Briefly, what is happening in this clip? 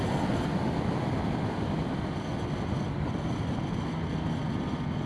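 Triumph Speed Triple 1200 RS inline three-cylinder engine under way, heard through wind rush at a helmet microphone.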